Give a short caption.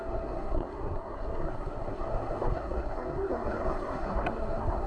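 Wind rushing over the microphone and tyre and road noise while riding a Super73 S2 electric bike along a street.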